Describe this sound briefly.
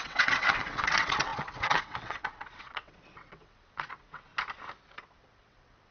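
Hard plastic toy track tiles and a plastic tray clicking and clattering against each other, with cardboard scraping, as they are handled and lifted out of a cardboard box.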